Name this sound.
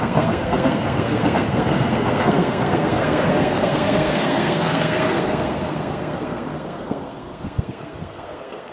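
train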